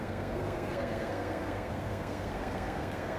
recorded june 29th, 2008.
part 2 of recording.
project: "hasenbrot - a private sound diary"